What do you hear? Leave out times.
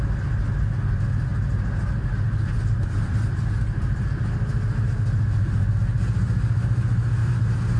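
Diesel locomotive of a Pakistan Railways train running steadily at speed: a deep, even engine hum under wind and rolling noise from the track.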